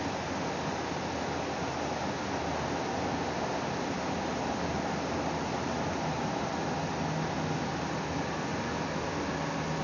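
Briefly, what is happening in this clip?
Steady rushing running noise heard inside a moving Kinkisharyo light rail car of Seattle's Link line: wheels on rail and car noise at speed, with a faint steady whine.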